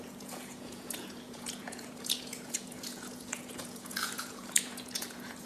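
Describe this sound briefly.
Close-up chewing and biting of KFC fried chicken: irregular small wet clicks and crackles of a mouth eating. A steady low hum runs underneath.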